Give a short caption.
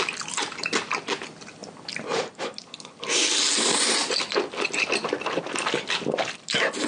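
Close-up eating of noodles.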